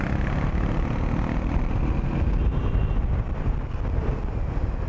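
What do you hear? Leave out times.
Motorcycle engine running on the move, with wind and road noise over the rider's microphone.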